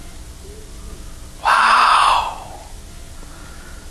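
A man's single heavy sigh, a breathy exhale close into a headset microphone, lasting about a second from about one and a half seconds in; otherwise faint room tone.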